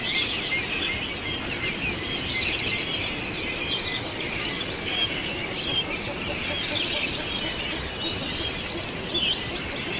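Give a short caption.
Small birds chirping in a dense, continuous chatter.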